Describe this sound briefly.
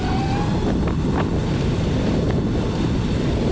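Wind buffeting the microphone and steady road rumble while riding along a street, with a higher whine that rises and falls a few times with speed.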